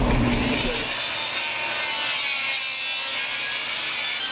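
Electric circular saw cutting through a sheet of OSB: a steady high motor whine with the blade rasping through the wood.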